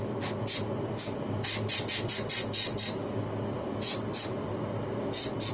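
Short sharp hissing spray bursts from an aerosol can, about fourteen quick puffs in runs with a pause in the middle, over the steady whoosh of the laminar flow cabinet's fan.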